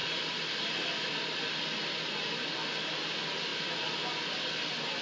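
Steady machine noise with an even level and no starts or stops.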